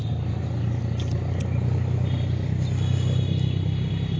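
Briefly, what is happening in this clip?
Outdoor ambience.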